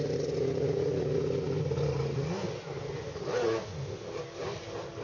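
Stand-up jet ski engine running at high revs and steady for about two and a half seconds, then dropping and revving up again in short surges as the craft turns, with water spray rushing.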